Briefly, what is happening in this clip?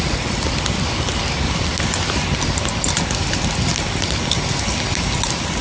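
Wood campfire burning: a low steady rush of flame with scattered sharp crackles and pops from the burning logs, the loudest a quick double pop late on.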